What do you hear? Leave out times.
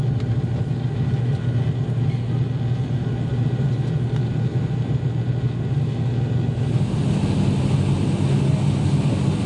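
Cabin drone of an ATR 42-500's Pratt & Whitney PW127 turboprops and six-blade propellers in the climb: a steady low hum with propeller tones.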